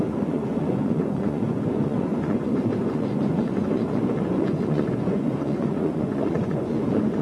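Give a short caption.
Motorised railway works drezine running along the track: steady engine and wheel-on-rail noise.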